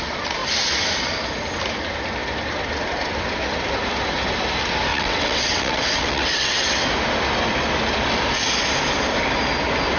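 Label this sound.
diesel locomotive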